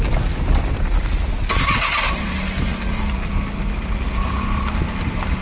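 Taxi's engine and road noise heard from inside the moving car. A short hiss comes about one and a half seconds in, then a steady low engine hum holds to the end.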